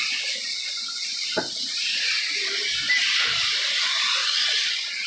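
1/8-scale electric RC buggies running on the track, a steady high hiss of motors and tyres, with one sharp knock about one and a half seconds in.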